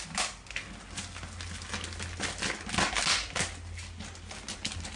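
Thin plastic bag crinkling and rustling in irregular bursts, loudest about three seconds in, as a model-kit runner bag is handled and opened.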